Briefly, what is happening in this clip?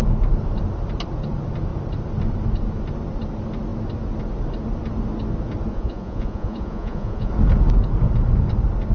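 Mercedes-Benz W212 E-Class at expressway cruising speed, heard from inside the cabin: a steady low rumble of road, tyre and engine noise.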